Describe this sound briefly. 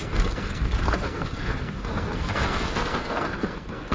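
Scott Gambler downhill mountain bike rolling fast over a rocky dirt trail: tyres crunching over stones and the bike rattling and clattering with continual small knocks over the bumps. A steady low rumble of wind on the action camera's microphone runs underneath.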